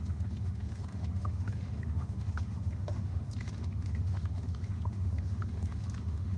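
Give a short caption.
Water trickling and lapping against a canoe's hull as it glides, over a steady low rumble.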